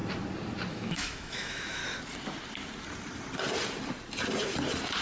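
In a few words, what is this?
cardboard box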